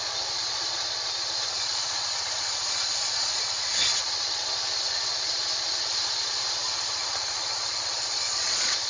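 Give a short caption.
Sawmill band saw running and ripping a mahogany board lengthwise: a steady, loud hiss of the blade cutting through the wood.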